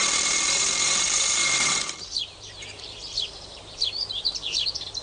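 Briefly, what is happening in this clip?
Scattered clicks and knocks.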